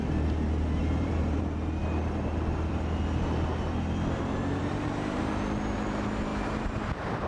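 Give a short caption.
Arctic Cat 650 V-Twin ATV engine running as the ATV is ridden.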